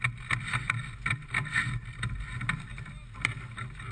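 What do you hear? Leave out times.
Wind buffeting the microphone over the rush of water along a J/24 keelboat's hull under sail, with a low rumble and fine crackling throughout.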